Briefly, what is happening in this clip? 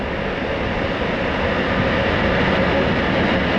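Long freight train of open coal wagons rolling past.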